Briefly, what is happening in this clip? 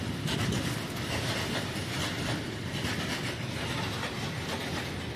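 Freight wagons rolling past, their steel wheels clicking over the rail joints in a steady rumble.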